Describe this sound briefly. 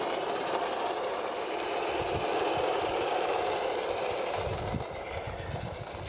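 Live-steam garden-railway locomotive running with its train of wagons rolling along the track.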